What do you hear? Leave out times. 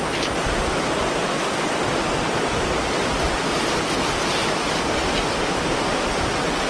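Steak sizzling on a thick black-iron griddle plate over a campfire: a steady frying hiss with a few sharp pops of spattering fat.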